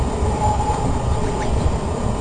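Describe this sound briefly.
Train running, with a steady high wheel squeal over a low rumble.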